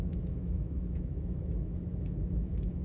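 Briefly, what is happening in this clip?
Steady low engine and road rumble of a moving vehicle, heard from on board.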